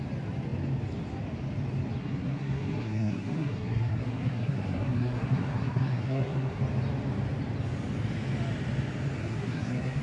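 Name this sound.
traffic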